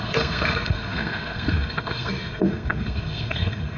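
Hands working on the serpentine belt drive of a stopped engine: two sharp knocks of metal or parts being handled, one soon after the start and a louder one about two and a half seconds in, with a few faint ticks between them.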